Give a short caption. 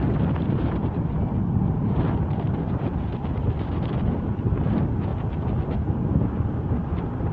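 Wind buffeting the microphone, a loud steady low rumble, mixed with the jet engine noise of airliners on the airfield.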